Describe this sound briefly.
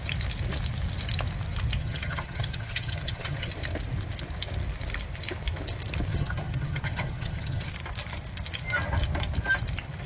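Fish tail frying in hot oil in a small pan on a portable gas stove: a steady sizzle with fine crackling spatters, over a low rumble.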